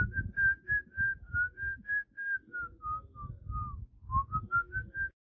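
A person whistling a tune: a run of short notes that climbs, holds, dips and climbs again, with low puffs under the notes. It stops suddenly shortly before the end.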